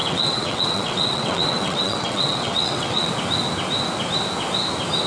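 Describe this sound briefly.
Kingfisher calling.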